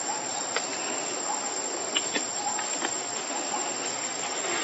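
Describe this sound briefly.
Outdoor ambience with a steady high insect drone over a soft hiss.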